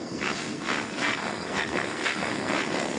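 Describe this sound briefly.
Thunder Tiger Raptor E700 electric RC helicopter with Zeal Energy main blades in aerobatic flight, its rotor whooshing with a wavering, gliding pitch.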